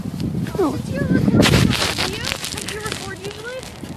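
Unclear voices calling out. About one and a half seconds in there is a loud rustling burst, followed by a quick run of crunching clicks.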